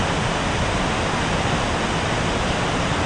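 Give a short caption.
Steady rushing of falling water from the Veliki Sumik waterfall on the Lobnica stream.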